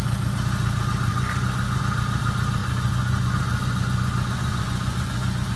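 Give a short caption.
A fast-road 2-litre Ford Zetec four-cylinder engine idling steadily in a 1961 Ford Anglia van.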